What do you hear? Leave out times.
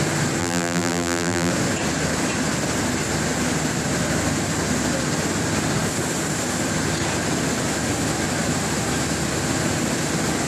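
Steady machinery noise of a glassworks: the glass furnace's burners and blowers running without a break, a constant hiss over a low steady hum.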